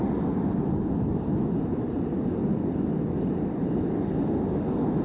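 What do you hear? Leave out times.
Steady wind buffeting the microphone over breaking surf.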